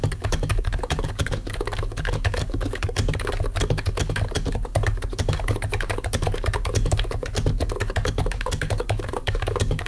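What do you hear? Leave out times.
Continuous fast two-handed typing on an ABKO K935P V2 keyboard with Topre-clone electro-capacitive rubber-dome switches (apparently NiZ) under thick PBT Cherry-profile keycaps: a dense stream of keystrokes.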